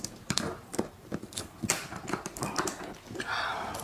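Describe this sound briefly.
Raw marinated crab being cracked and pulled apart by hand, close to the microphone: many short wet clicks and snaps of shell breaking.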